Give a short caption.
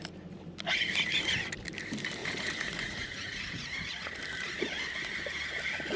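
A spinning fishing reel being wound steadily.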